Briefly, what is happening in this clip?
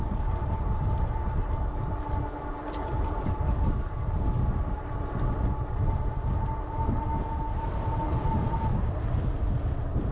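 Wind buffeting the microphone over the rumble of bicycle tyres on a rough paved path.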